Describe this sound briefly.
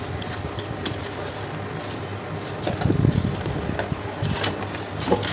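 Paperboard product boxes being handled and lifted out of their outer carton: scattered light taps, scrapes and rubbing of cardboard.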